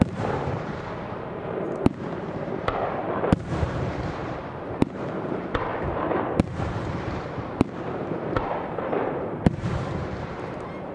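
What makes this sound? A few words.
fireworks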